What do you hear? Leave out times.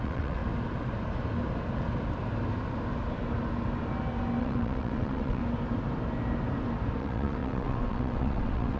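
Steady city street background noise: traffic and station-front ambience with a constant low hum running under it.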